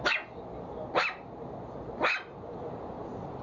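Maltese puppy giving three short, high barks about a second apart, barking at a plastic bottle on the floor that it is afraid of.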